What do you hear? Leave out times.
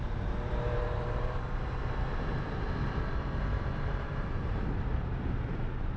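Triumph Street Triple 765 RS three-cylinder engine under way on the road, its note rising in pitch several times as the bike accelerates, over a heavy low rumble of road and wind noise.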